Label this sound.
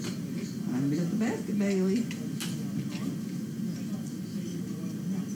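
voice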